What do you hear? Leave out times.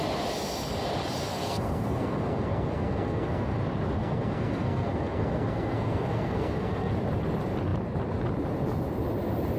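MEMU electric multiple-unit train running, with a steady rolling rumble from wheels on rails. High-pitched wheel squeal comes and goes.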